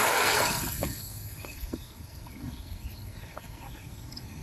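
Cast net (atarraya) landing flat on the water: a spreading splash that fades out about a second in, followed by quiet as the net sinks.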